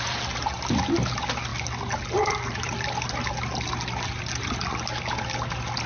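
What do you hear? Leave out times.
Expanded clay pebbles being poured into a water-filled aquaponics grow bed, heard from underwater.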